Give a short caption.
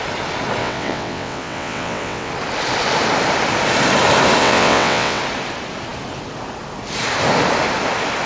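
Small waves breaking and washing up the sand.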